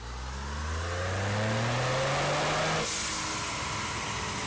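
Ford 3.5 L twin-turbo EcoBoost V6 in a 2014 F150 with upgraded Cavalli turbos, running a full-throttle dyno pull, heard at the exhaust tip: the engine note rises steadily in pitch for about three seconds, then cuts off suddenly with a brief burst of hiss.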